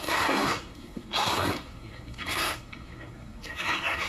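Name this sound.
noodle slurping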